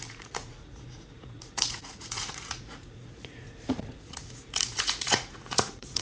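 Plastic wrapper of a Topps Gypsy Queen hobby pack crinkling as it is cut open with scissors and peeled off the cards, in a run of short crackling bursts, the loudest a little past the middle.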